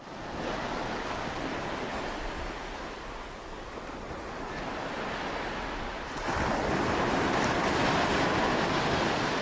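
Ocean waves washing in an even rush, fading in at the start and swelling into a bigger surge about six seconds in.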